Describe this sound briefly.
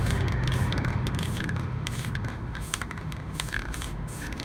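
Aerosol spray paint cans hissing in bursts, with many sharp clicks and crackles throughout.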